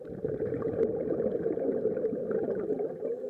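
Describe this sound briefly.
Scuba regulators venting divers' exhaled air underwater.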